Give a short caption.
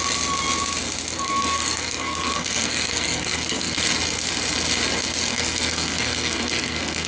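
Electric arc welding on a steel crankshaft: the arc crackles and sizzles steadily as a weld bead is run.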